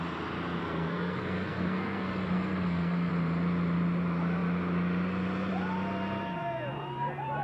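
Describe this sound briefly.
A 12-cylinder Deutz diesel pulling tractor (19.8 litres, 420 hp) running flat out under load as it pulls the sled, holding a steady, slightly rising note.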